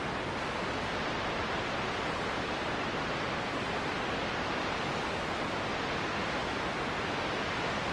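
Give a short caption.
Steady, loud, even hiss that never changes, with no other sound in it: noise on the soundtrack of a silent home-movie transfer.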